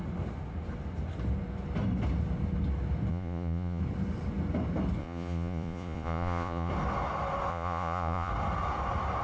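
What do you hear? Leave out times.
Running noise inside a Kintetsu 6400-series electric train: a steady low rumble of wheels on rail with a faint steady whine and occasional light clicks.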